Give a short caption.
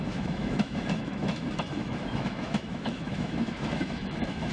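ST44 (M62-type) diesel locomotive's two-stroke V12 engine running as it shunts a string of hopper wagons past, with the wagon wheels clacking over rail joints.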